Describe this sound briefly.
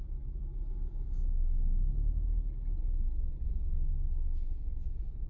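Car engine and road rumble heard from inside the cabin: a steady low rumble, with a few faint taps now and then.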